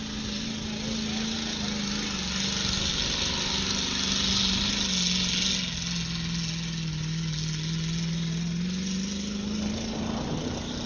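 Lifted pickup truck's engine running hard under load as it drives through a mud pit. Its pitch sags a little after the middle, then climbs again near the end.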